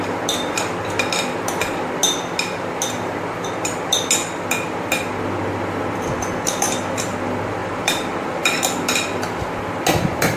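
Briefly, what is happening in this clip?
A metal spoon clinking and scraping against a bowl and a steel grinder jar as soaked toor dal is spooned and tipped in, with the soft patter of the lentils dropping.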